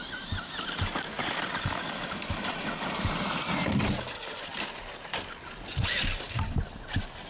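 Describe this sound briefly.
Electric motor of a Traxxas RC truck whining, its pitch wavering up and down as the throttle is worked, over low rumbles and thumps.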